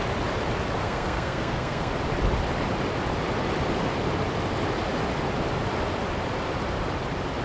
長濱漁港, Changbin Township - In the fishing pier
In the fishing pier, Very large storm day
Zoom H2n MS +XY
Taitung County, Changbin Township, 9 October, 09:18